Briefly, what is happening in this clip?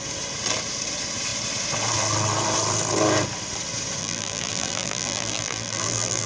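Wood crusher running steadily while branches are fed in and shredded.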